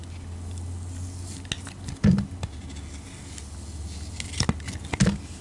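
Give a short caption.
A snap-off utility knife blade cutting into a bar of soap: irregular crisp cracks and scrapes as the blade pushes through and pieces break away.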